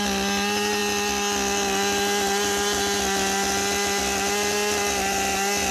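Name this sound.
chainsaw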